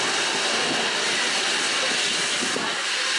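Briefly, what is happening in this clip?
Oxy-fuel cutting torch mounted on a ring-type pipe beveling machine, hissing steadily as it cuts through steel pipe.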